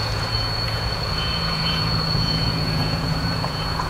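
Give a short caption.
Diesel locomotive engine of a slow-moving catenary work train, running steadily with a low hum.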